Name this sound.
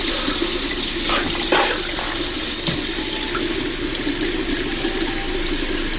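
water tap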